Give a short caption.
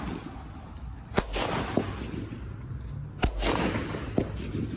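Aerial fireworks going off in a finale barrage.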